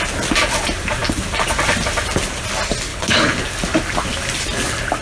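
Knife and long fork cutting and pulling apart a cooked pork butt in a cast-iron Dutch oven: faint, irregular clicks and scrapes of metal utensils against the meat and the iron pot.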